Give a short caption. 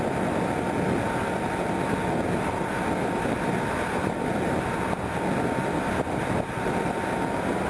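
Onboard sound of a Skyhunter 1.8 m RC plane in flight: steady, loud wind rush over the camera with the thin whine of its electric motor and propeller.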